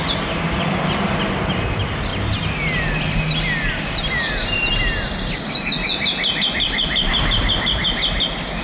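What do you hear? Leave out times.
Several songbirds singing together.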